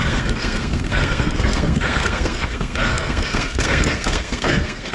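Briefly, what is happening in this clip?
Mountain bike ridden fast down a rough dirt trail, heard from a rider-mounted camera: air rushing over the microphone and tyres on dirt, broken by frequent knocks and rattles as the bike hits bumps. The rider is breathing hard.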